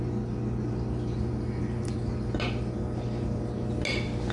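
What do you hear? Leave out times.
A metal spoon clinking against a plate and a glass baking dish while serving stuffing: a few light clinks.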